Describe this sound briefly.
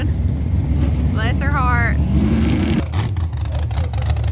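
Car engines running under voices.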